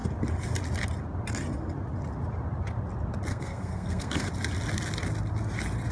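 Rustling and crinkling of packaging as a shipment of books is handled and unpacked, in irregular short bursts over a steady low rumble.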